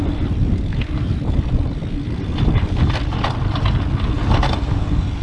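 Mountain bike being ridden fast along a rough dirt trail. Wind rumbles over the microphone, tyres run on dirt, and the bike rattles and knocks repeatedly over bumps.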